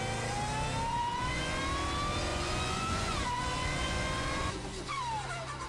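A car engine accelerating hard: its note climbs steadily, drops sharply at one upshift about three seconds in, climbs again, then falls away near the end.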